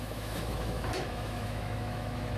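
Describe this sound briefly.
Caterpillar excavator's diesel engine running steadily under load, with a hydraulic whine that rises and falls as the boom and bucket swing. Scattered sharp knocks and splashes come from the steel bucket scooping and dropping wet mud.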